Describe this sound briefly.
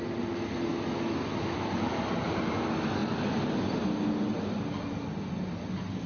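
Diesel engine of a heavy UD Quester tractor truck running as it drives along the road hauling a trailer, with a steady rumble of engine and tyres in traffic.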